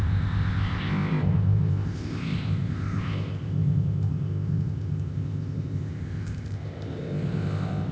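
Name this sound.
motorcycle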